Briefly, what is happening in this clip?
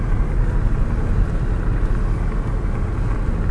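Car driving with a window down, heard from inside the cabin: a steady low rumble of wind and road noise.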